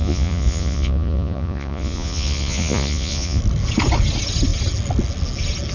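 Steady low rumble of wind and boat noise on an action-camera microphone aboard a small fishing boat, with a thin steady high whine and a few faint clicks about midway.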